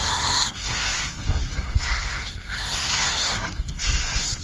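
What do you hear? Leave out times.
Several children blowing up rubber balloons by mouth.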